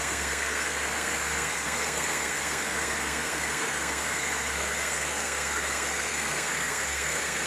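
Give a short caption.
Electric drill boring through a masonry wall, running continuously at a steady, loud pitch with a constant high whine.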